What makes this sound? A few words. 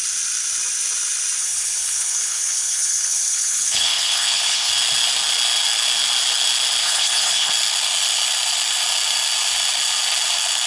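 water tap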